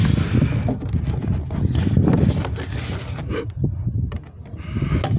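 Rustling and plastic knocks as a padded mailer is slid out of a plastic curbside mailbox, over a steady low rumble, with a sharp click near the end.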